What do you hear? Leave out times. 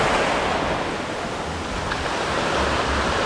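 Small ocean waves washing in and breaking at the shore, rising and falling in surges, with wind rumbling on the microphone.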